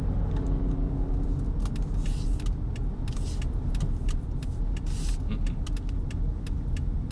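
Cabin noise of a 2010 Dodge Charger Police Package while driving: a steady low rumble of engine and road noise, with scattered small clicks and a few brief hisses.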